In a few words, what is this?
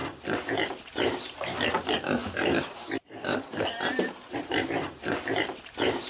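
pig, chick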